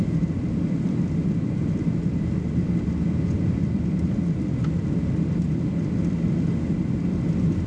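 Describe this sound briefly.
Steady cabin roar of a Boeing 737 Next Generation airliner climbing after takeoff, heard from a window seat over the wing. It is the noise of its CFM56-7B turbofan engines and the rushing air outside: a deep rumble with a faint steady whine above it.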